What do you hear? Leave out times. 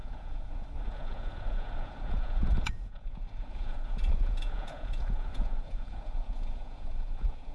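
Mountain bike ridden fast over a dirt singletrack, heard from the rider's camera. Wind buffets the microphone with a steady rumble, and frequent knocks and rattles come from the bike jolting over the trail.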